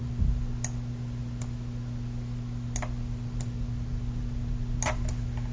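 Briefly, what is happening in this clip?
Scattered, irregular clicks from a computer mouse and keyboard, sometimes in small clusters, over a steady low hum.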